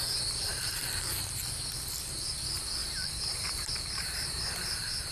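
Insects trilling steadily in a fast, even pulse, with one sharp click a little under three and a half seconds in.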